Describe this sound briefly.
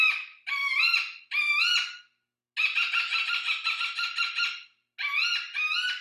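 A woman imitating bird calls with her voice.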